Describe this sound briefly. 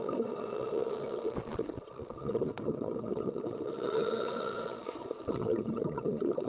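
Scuba divers breathing through their regulators, heard underwater.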